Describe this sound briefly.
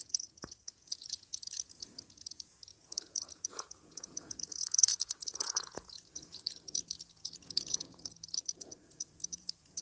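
Hair cracking.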